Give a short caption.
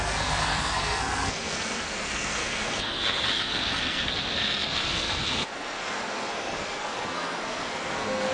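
Storm wind gusting on the microphone with rain and rough bay water splashing, a dense rushing noise that changes abruptly several times.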